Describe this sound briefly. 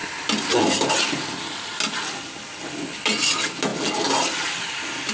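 Potatoes, cauliflower and fenugreek frying with a steady sizzle while a spoon stirs them in a metal pot. The spoon scrapes and clicks against the pot in quick clusters.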